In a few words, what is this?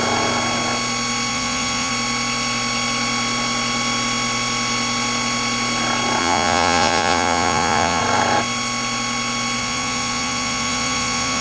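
lathe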